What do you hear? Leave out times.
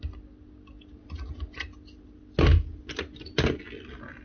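Metal hammer-drill parts and an aluminium gear housing handled on a workbench: scattered light clinks and clicks.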